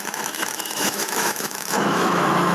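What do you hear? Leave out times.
Stick (manual arc) welding on steel scroll work.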